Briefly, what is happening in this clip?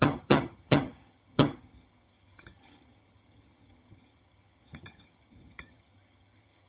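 Hammer tapping a new oil seal into a Toyota 3S/4S/5S-FE oil pump cover, driving it through the old seal used as a driver. The seal is being set about 2 mm deeper so its lip clears a worn groove on the shaft. The taps come in groups.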